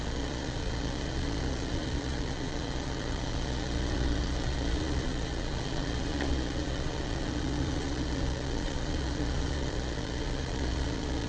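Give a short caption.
Cat 304 mini excavator's diesel engine running at a steady speed.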